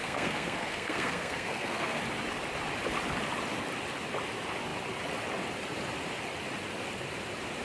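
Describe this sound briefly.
Shallow, rocky stream running steadily over stones and small riffles: an even, constant rush of water.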